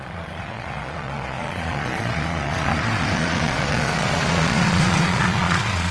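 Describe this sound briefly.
A motor vehicle drives past on a road.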